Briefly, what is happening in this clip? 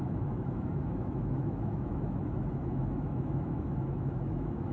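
Airliner cabin noise in cruise flight: the steady, deep, unbroken sound of the jet engines and the air rushing past the fuselage, heard from inside the cabin by the window.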